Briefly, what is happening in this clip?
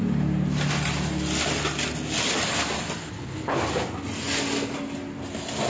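Plastic packing-tape dispensers being handled and moved off a wooden desk: rustling and scraping in two spells.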